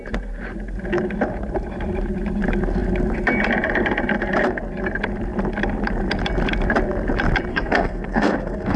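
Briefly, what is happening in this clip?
Mountain bike riding on a dirt singletrack, heard from a camera mounted on the bike or rider: a loud, steady rush of tyre and trail noise with many sharp clicks and rattles over bumps.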